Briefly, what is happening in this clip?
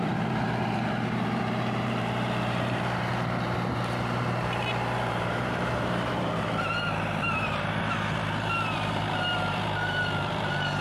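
New Holland Al-Ghazi tractor's diesel engine working hard under heavy load, pulling a trolley of 208 wheat bags up an incline.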